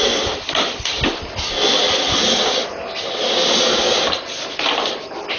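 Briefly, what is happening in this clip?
A plastic toy ride-on car being handled and knocked about on a hard floor: sharp clicks and knocks.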